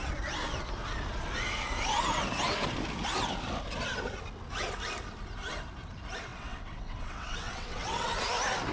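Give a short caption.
Traxxas Maxx Slash RC short course truck's brushless motor whining on 6S, rising and falling in pitch as it is throttled up and let off around a dirt track.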